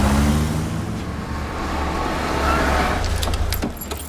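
Cadillac sedan driving slowly through a parking garage: steady engine and tyre noise, with the engine note sliding down in the first second. A few light clicks near the end.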